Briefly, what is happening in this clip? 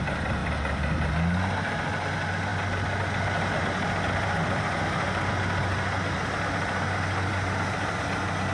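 Kubota DC-70 rice combine harvester running under load, its diesel engine and threshing machinery droning steadily.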